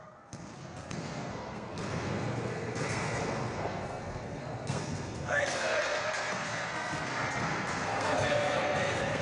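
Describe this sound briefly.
Voices and shouts of players and spectrators in a large echoing sports hall, with a basketball bouncing on the wooden gym floor. A single short, high whistle blast.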